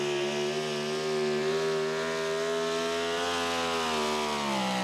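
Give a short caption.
Pro stock four-wheel-drive Ford pickup's engine at high revs under full load as the truck drags the pulling sled.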